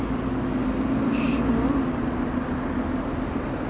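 Steady city traffic noise with a low, even hum under it, and a short hiss about one and a half seconds in.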